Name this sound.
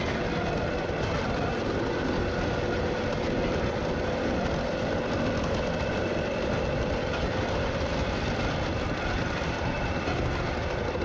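engine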